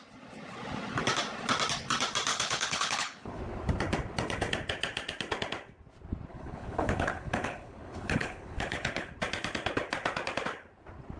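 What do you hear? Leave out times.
Steel bar clamps on a round-wood frame being worked and tapped with a hammer.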